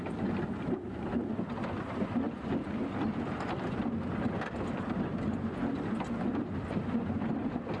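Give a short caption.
A motor vehicle running steadily: engine and road noise without a break, with some wind on the microphone.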